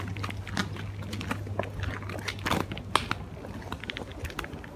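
Footsteps crunching and scuffing on a dry dirt-and-grit woodland path, an irregular patter of small crackles from several people walking. About four seconds in there is a quick run of high ticks.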